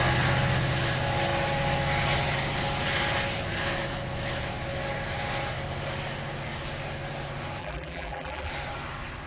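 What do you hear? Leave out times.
Metra MP36PH-3 diesel locomotive pushing a departing commuter train, its engine running under power with a low drone and a steady whine. The sound fades steadily as the train draws away.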